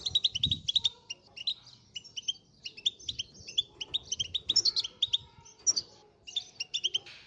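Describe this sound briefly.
European goldfinches twittering: a continuous, rapid run of tinkling chirps and trills with calls overlapping. A few low thuds come and go underneath.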